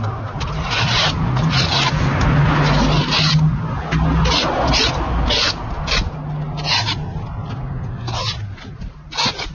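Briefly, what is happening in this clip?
A rake being dragged through cut grass clippings.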